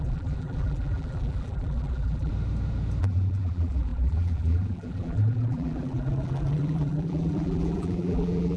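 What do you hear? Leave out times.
Chevy K10 pickup's engine and road noise heard from inside the cab while driving.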